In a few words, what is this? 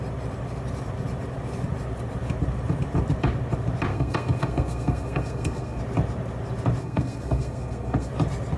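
kitchen utensils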